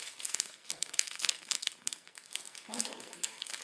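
Foil wrapper of a Pokémon trading card booster pack crinkling in the fingers as it is worked open: a quick, uneven run of small sharp crackles.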